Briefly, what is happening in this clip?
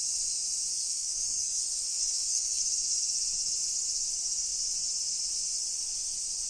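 A chorus of summer cicadas buzzing continuously, a steady high-pitched drone.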